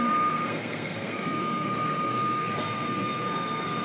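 Automatic car wash equipment running steadily: a rushing noise with a constant high-pitched whine.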